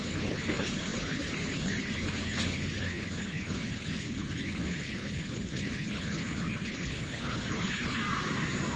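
Steady outdoor background noise with a low hum, and a few faint bird chirps later on.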